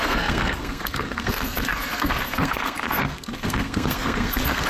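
Mountain bike rolling over a rough, rocky trail: tyres crunching on gravel and rock, with irregular knocks and rattles from the bike.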